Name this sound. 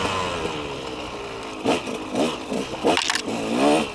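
dirt bike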